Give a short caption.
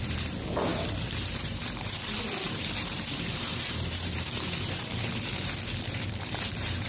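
Thin disposable plastic food-handling gloves crinkling and rustling as the hands roll strips of fish cake and push them onto bamboo skewers.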